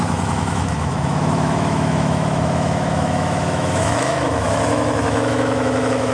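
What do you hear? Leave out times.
Mega truck's engine running at low revs as the truck crawls across the mud.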